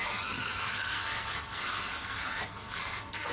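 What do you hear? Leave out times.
Several Kyosho Mini-Z radio-controlled cars' small electric motors whining, the pitch rising and falling over and over as the cars speed up and slow down, with a few sharp clicks.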